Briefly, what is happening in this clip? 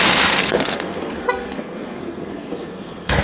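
Aerial fireworks shells bursting.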